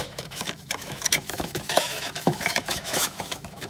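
Cardboard top flap of a Panini Contenders trading-card box being pulled open by hand: a run of small clicks, scrapes and rubbing, with two short stretches of rustling tearing, about a second in and near the end.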